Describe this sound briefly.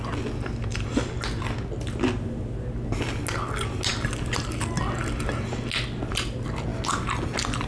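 Close-miked chewing and biting on sauced chicken wings dipped in ranch dressing: wet mouth sounds with many short sharp clicks scattered throughout.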